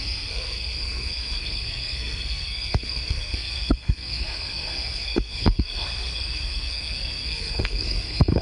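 Steady high trilling of night insects, with low rumble and a few sharp knocks throughout and a busier cluster of knocks near the end.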